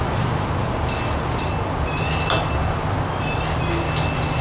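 Steel wrist pin circlip clinking against the piston as it is worked into its groove by hand: a scattered series of short, high metallic pings, with one sharper click about two seconds in.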